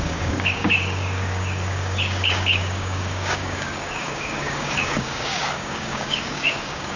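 Birds chirping in short calls over outdoor ambience. A sharp click right at the start as the Suzuki Jimny's driver door is unlatched and opened, then a few lighter knocks. A low steady hum stops about three and a half seconds in.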